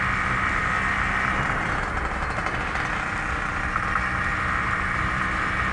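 Kawasaki Brutus 140's two-stroke single-cylinder engine running steadily at low revs under gentle throttle, with a crisp exhaust note. The engine has a new 140 cc cylinder block that is being broken in, with only about 80 km on it.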